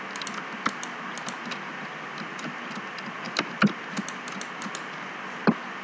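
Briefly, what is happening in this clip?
Scattered computer keyboard keystrokes and mouse clicks, irregular and of varying loudness, over a steady faint hiss.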